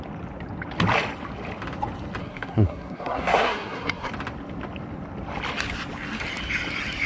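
Knocks, clicks and a short creak from handling gear aboard a small open fishing boat on the sea, over the wash of water around the hull.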